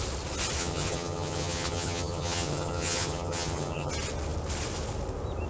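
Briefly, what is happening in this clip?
Plastic bag crinkling and rustling in a steady run of small crackles as dry groundbait is wetted with lake water and kneaded by hand, over a low steady rumble.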